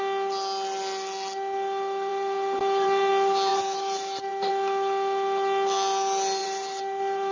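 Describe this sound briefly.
Jointer running with a steady whine while a wooden beam is fed across its cutterhead.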